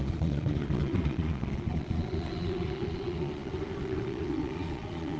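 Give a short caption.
Sydney Trains Tangara electric passenger train running past on the adjacent track.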